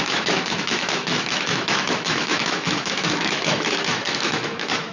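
Irish dance hard shoes striking a wooden floor as several dancers step in unison, a fast run of sharp rhythmic taps and stamps at several a second.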